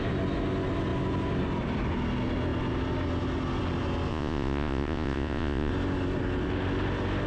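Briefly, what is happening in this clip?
A 1000 cc ATV engine running under way, its pitch rising and falling gently with the throttle.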